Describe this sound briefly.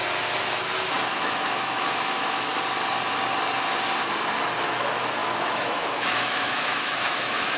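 High-pressure washer at work: an engine running steadily under the hiss of the water jet spraying, the engine tone changing abruptly several times.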